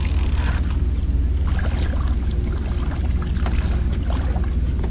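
Water lapping and splashing around an aluminum jon boat, with faint irregular ticks about one and a half seconds in, over a steady low rumble.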